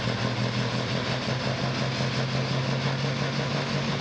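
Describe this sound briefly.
DAF pulling truck's diesel engine running flat out under heavy load as it drags a weight-transfer sled down a dirt track. The engine note climbs slowly.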